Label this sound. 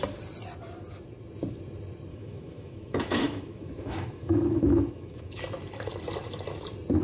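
cooking pot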